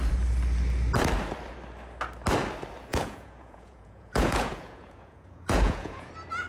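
Large consumer firework cake firing its aerial shots: about seven sharp bangs, irregularly spaced roughly every half second to second, each dying away quickly.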